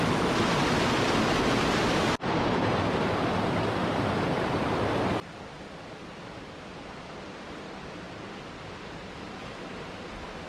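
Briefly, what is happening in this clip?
Rushing water of a river cascading over rocks in a gorge.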